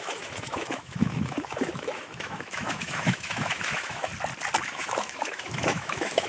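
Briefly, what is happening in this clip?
Horse's hooves splashing and squelching through shallow muddy water at a walk, an irregular run of wet splashes and dull thuds.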